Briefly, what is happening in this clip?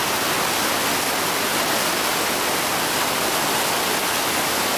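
Whitewater rapids rushing steadily, a loud, even wash of churning water that does not change.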